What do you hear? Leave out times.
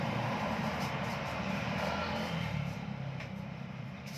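An engine running.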